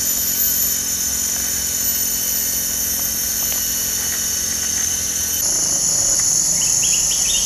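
Steady high-pitched chorus of forest insects, with a few short chirps about six and a half seconds in.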